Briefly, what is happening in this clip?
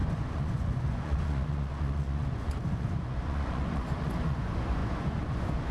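MBTA commuter rail coach rolling along the tracks, heard from inside the car: a steady low rumble of wheels and running gear, with a few faint clicks.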